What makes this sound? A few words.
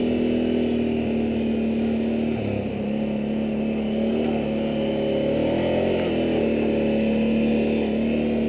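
ATV engine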